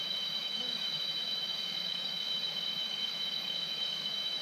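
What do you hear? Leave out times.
A steady, high-pitched two-tone drone from rainforest insects, over the even rush of the river.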